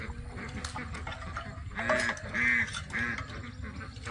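Ducks quacking in short repeated calls, loudest in a run of three about two seconds in, over a low steady background rumble.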